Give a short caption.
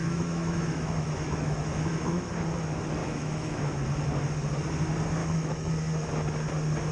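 Snowmobile engine running on a downhill run.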